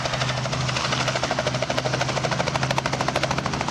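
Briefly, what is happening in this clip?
Small two-blade helicopter hovering low, its rotor beating in a rapid, even chop over the engine's steady note.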